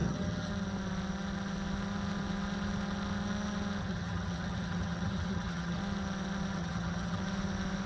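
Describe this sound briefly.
Blade 350 QX quadcopter's electric motors and propellers running with a steady whirring drone.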